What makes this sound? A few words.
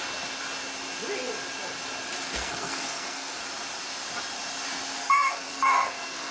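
dog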